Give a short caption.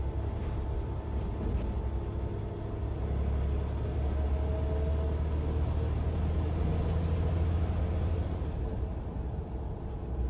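Scania OmniCity single-deck bus engine heard from inside the saloon, running with a steady low rumble and a hum of a few steady tones.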